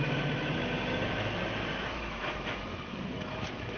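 Safari tour vehicle's engine running steadily as it drives along a dirt track, a low hum under a rumble of road and wind noise.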